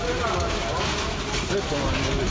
Tehran Province, Tehran, Sayyed Vali, Iran - Grand Bazaar Wagons
Bāzār e Bozorg - Grand Bazaar of Tehran is probably the biggest roofed bazaar in the world - a maze with about 10km of corridors.
Hand pulled carts are the most common method of transporting good within the bazaar.